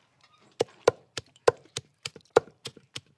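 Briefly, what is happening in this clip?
Wooden pestle pounding onions, tomatoes and peppers in a mortar.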